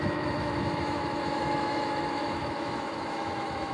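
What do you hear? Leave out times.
Sur-Ron X electric dirt bike's motor and drivetrain whining as it rides, the pitch sinking slowly as the bike eases off.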